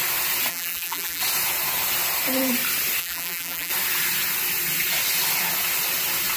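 Bathroom sink faucet running steadily into the basin.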